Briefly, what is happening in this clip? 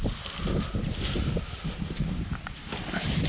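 Sharp metallic clicks and knocks, irregularly spaced, as a metal gutter connector is worked and pressed onto the joint between two steel gutter sections, over rustling and handling of the gutter by gloved hands.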